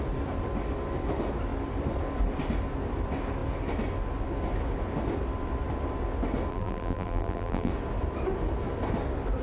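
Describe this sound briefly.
Onboard running sound of a JR 115 series electric train (KuMoHa 115-501) at a steady speed: the MT54 traction motors and gears hum with a few steady tones, and the wheels click over rail joints now and then.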